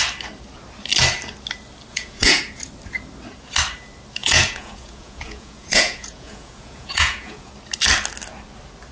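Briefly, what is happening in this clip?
Vintage Flamidor Parisien petrol lighter being lit and put out again and again.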